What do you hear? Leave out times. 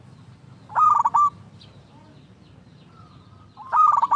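Zebra dove (perkutut) cooing.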